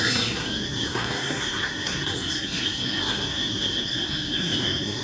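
A wooden stick stirring slime ingredients in a small plastic cup, with a few faint taps, under a steady high-pitched background whine.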